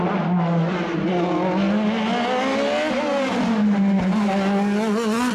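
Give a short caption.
Racing car engines at hard throttle on a hillclimb, the revs climbing and dropping sharply again and again through gearshifts. The sound dips briefly.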